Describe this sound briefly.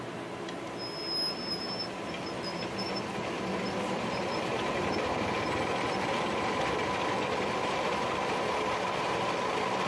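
Arpeco label rewinding machine running at speed 100.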